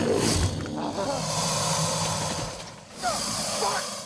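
American alligator hissing loudly with its jaws wide open as a defensive threat, with a low rumble under the hiss. The hiss breaks in suddenly, runs for over two seconds, then comes again about three seconds in.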